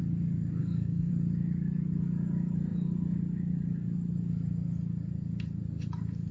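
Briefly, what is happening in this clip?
A steady low hum, with two light clicks late on as a plastic intake flange and gasket are handled and fitted onto the studs of a Shingu chainsaw's crankcase.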